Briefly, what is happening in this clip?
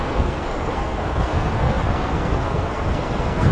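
Fast-flowing river running high, a steady rushing hiss of water.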